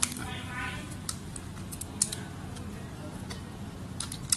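A handful of faint, sharp clicks at irregular intervals: small plastic connector latches and ribbon cables on a Dell Inspiron 3501 laptop's motherboard being worked by hand during disassembly.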